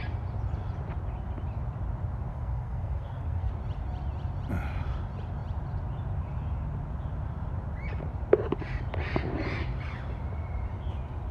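Wild parrots giving harsh, scattered squawking calls, with a cluster of calls about eight and a half to nine and a half seconds in, over a faint low steady rumble.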